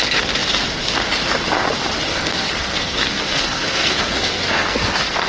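Bicycle moving over a snow-covered path: a steady hiss of tyres and air with scattered faint clicks and taps.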